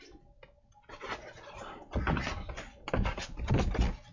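Paper and card being handled and rubbed on a tabletop: a short click, then scratchy rustling with several louder strokes from about a second in.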